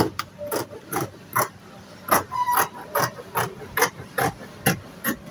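Large dressmaker's shears cutting through Ankara fabric: a steady run of crisp snips, about two or three a second, with a short pause near the middle.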